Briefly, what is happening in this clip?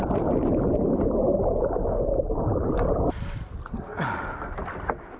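Rushing, churning river water with wind buffeting the microphone.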